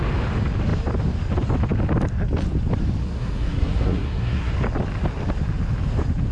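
Wind rushing over a GoPro's microphone as a downhill mountain bike speeds down a dirt trail, with tyre roar and rattles and clacks from the bike over the bumps; a few sharp clacks come close together about two seconds in.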